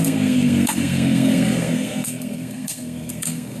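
About half a dozen sharp, irregularly spaced knocks of a machete blade striking coconut shells to crack them open. A low steady hum runs under them in the first second or so and then fades.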